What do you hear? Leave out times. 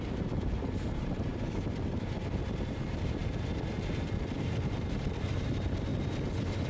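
Norfolk Southern GE Dash 8 and EMD SD70 diesel locomotives moving past close by: a steady, loud diesel engine rumble with a low hum, mixed with running noise from the train.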